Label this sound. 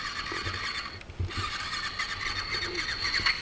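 dirt bike engine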